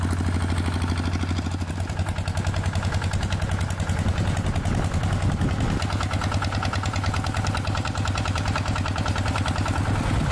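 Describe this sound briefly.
Kubota two-wheel walking tractor's single-cylinder diesel engine chugging steadily under the load of a cassava trailer.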